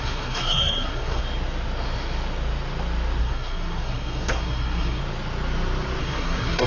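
Toyota Innova's 2KD 2.5-litre four-cylinder turbodiesel idling steadily. There are two sharp clicks, about four and a half and six and a half seconds in, as the bonnet latch is released and the bonnet is raised.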